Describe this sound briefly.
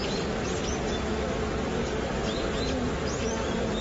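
Honeybees humming steadily from the hive as a low, continuous buzz, with faint short high-pitched chirps scattered through it.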